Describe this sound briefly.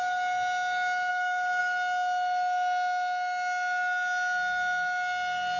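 Federal Signal 2001-130 rotating warning siren sounding one steady, loud tone. It swells and fades as the horn turns toward and away from the listener.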